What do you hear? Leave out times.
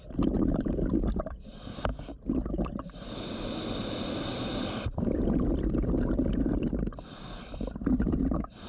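Scuba regulator breathing underwater: hissing inhalations through the regulator alternating with rumbling, gurgling bursts of exhaled bubbles, in a slow repeating cycle of several breaths.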